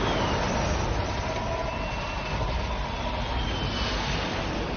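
Loud steady roar of a low-flying jet cargo plane and rushing wind in a film sound mix.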